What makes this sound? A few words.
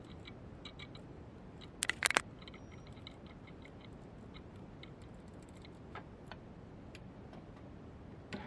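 lathe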